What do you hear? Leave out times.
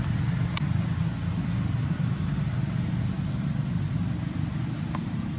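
Steady low rumble of outdoor background noise.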